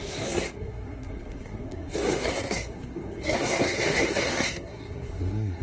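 A person slurping creamy carbonara pasta, three short noisy slurps, the last the longest.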